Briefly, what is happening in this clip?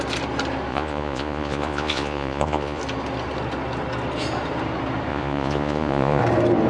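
A heavy truck's engine idling steadily, with scattered metallic clinks of a heavy chain being handled.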